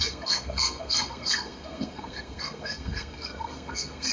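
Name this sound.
pencil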